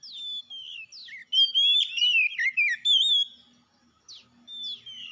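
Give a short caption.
Oriental magpie-robin singing.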